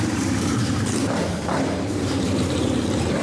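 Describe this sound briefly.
Motorcycle engines running close alongside at low speed: a steady, low engine note.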